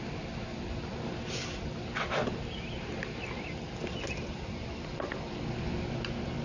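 Handling noise from a clear plastic container and a gel target block on a wooden table: scattered light clicks and knocks, the sharpest about two-thirds of the way through, as the container is lifted off the gel. A steady low hum runs underneath.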